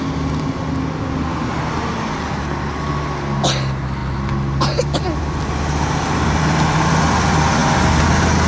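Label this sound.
car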